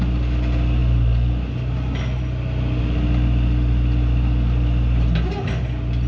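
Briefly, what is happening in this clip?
Backhoe loader's diesel engine running under load, its level swelling and easing as the digging arm works, with the steel bucket knocking and scraping on broken asphalt and dirt several times.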